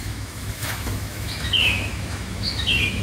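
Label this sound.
bird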